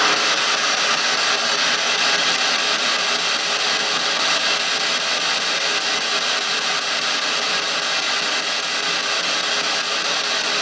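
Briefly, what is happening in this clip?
P-SB7 spirit box sweeping through radio frequencies, played through small stereo speakers: a steady hiss of radio static.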